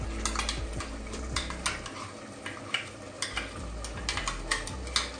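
A spoon clinking and scraping against a cooking pot in quick, irregular strokes, stirring cashew nut and coconut paste into a curry gravy, with a faint sizzle underneath.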